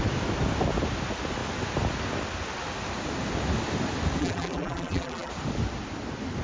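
Wind buffeting the microphone in uneven low gusts over the steady wash of ocean surf breaking, with the strongest gust right at the start.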